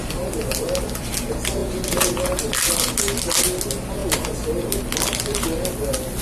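Crinkling of a plastic Snickers wrapper being handled, with a cluster of sharp crackles in the middle.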